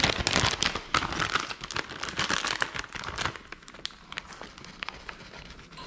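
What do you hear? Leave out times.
Crinkling and rustling crackles as shredded cheese is handled and sprinkled by hand over a pizza.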